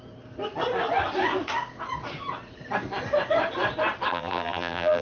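Theatre audience laughing. The laughter starts about half a second in and rises and falls in waves, with one sharp click about a second later.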